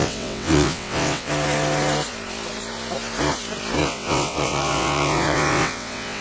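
Gas weed eater's small engine driving a hedge trimmer attachment, speeding up and dropping back several times as it cuts into cattails and reed stalks.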